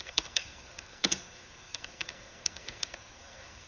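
Typing on a computer keyboard: scattered, uneven keystrokes, with a louder pair of key presses a little over a second in.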